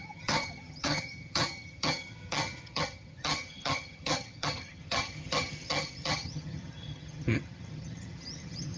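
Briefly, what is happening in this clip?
Outdoor gym exercise machine clanking.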